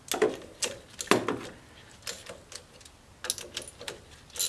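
Socket wrench and extension clicking and clanking on the rocker shaft bolts of a Nissan H20 engine: several sharp metallic clicks at uneven intervals. The bolts are being loosened a little at a time so the rocker shaft does not bend.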